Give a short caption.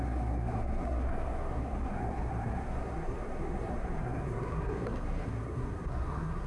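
Car driving, heard from inside through a dashcam.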